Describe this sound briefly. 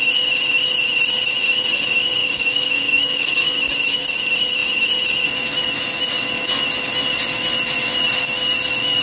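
Heavy-duty Hankook CNC lathe running with a steady hum.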